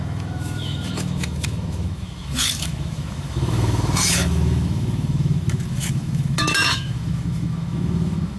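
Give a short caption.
Small plastic scoop clacking against a plastic bucket as potting mix is scooped and dropped in around a papaya stem.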